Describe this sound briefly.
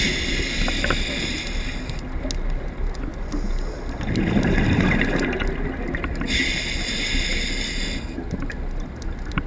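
Scuba diver breathing through a regulator underwater.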